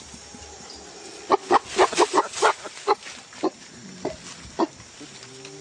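Eastern lowland gorillas grunting: a quick run of about a dozen short, harsh grunts that thins out, then a lower, wavering call near the end.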